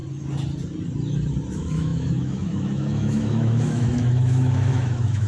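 Low, steady engine hum, getting louder about three and a half to four and a half seconds in.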